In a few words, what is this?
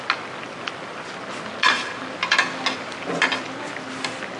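utensils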